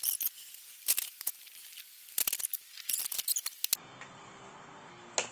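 Crinkling and crackling of a thin foam packing sheet being pulled and crumpled off a new electric minibike, in quick irregular bursts. The crackling cuts off abruptly about three and a half seconds in, leaving a quieter steady background.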